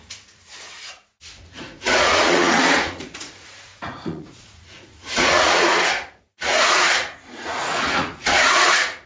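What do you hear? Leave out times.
Wooden hand plane with a fence taking shavings along a wooden board's edge.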